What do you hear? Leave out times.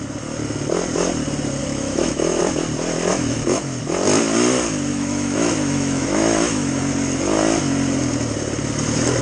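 Dirt bike engine being ridden.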